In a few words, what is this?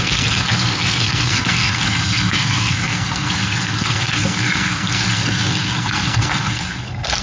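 water tap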